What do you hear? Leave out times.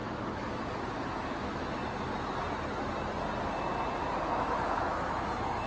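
Ship's engine-room machinery running: a loud, steady din with a few faint steady hums underneath.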